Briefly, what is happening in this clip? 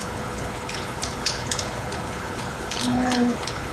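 Scattered light clicks and taps of a metal garlic press being handled and worked over a cooking pot, with a faint steady hum underneath.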